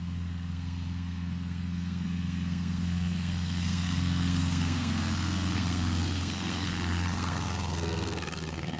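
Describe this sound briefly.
Engine and propeller of a homebuilt wood-and-fabric biplane at takeoff power on its grass takeoff roll, a steady drone growing louder as the plane comes closer.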